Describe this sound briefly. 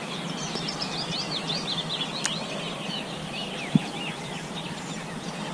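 Several birds singing, a continuous mix of short chirps and trills, with a few isolated faint clicks.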